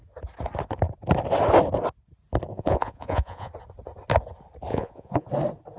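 Handling noise on a phone microphone: irregular scratching and rubbing, with a louder rushing burst about one and a half seconds in.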